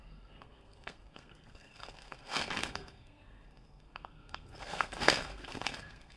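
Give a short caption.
Plastic packet of frozen garlic cubes crinkling as it is handled and opened, in several short bursts.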